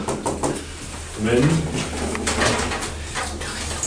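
C&M passenger lift car travelling down between floors: a steady low hum from the lift drive, with light clicks and rattles from the car.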